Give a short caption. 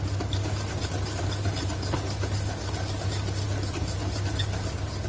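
Wire whisk beating sugar and egg in a glass bowl, a rapid run of small scrapes and clinks of metal on glass, over a steady low hum.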